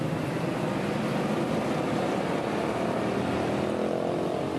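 Road traffic noise with a large bus driving past close by: its engine grows louder as it nears in the last couple of seconds, over the steady running of motorcycles and cars.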